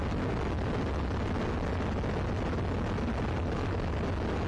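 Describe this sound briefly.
Zenith CH 701 light aircraft's engine and propeller running steadily in cruise flight, heard inside the cockpit with the rush of airflow over the airframe. Loud and unchanging throughout.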